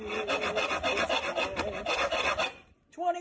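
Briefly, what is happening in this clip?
Round chainsaw file rasping back and forth through a metal knife blank clamped in a bench vise, with a steady ringing tone under the rasp.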